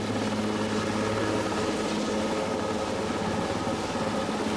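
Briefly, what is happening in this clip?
Aerospatiale AS332L1 Super Puma helicopter hovering low, its main rotor and twin turboshaft engines running steadily, with a constant whine over the rotor noise.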